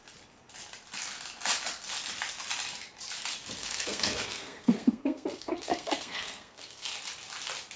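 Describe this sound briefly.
A crumpled wrapper crinkling on and off as a baby handles and mouths it.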